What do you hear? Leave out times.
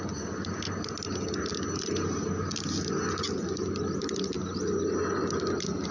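Light, scattered crinkles and clicks of a small plastic packet being cut open with a knife and handled over a plastic bag of bait, over a steady low hum.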